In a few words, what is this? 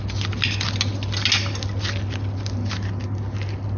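modeling clay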